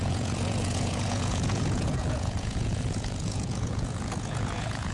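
P-51 Mustang's Packard Merlin V-12 engine running steadily at low power as the fighter taxis along the runway.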